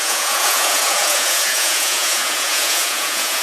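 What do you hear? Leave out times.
Tyco US1 slot-car trucks' small electric motors whirring as they run around the plastic track.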